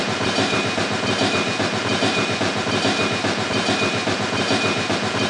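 Toy steam locomotive running along its plastic track, a steady rhythmic chugging clatter; it cuts off suddenly.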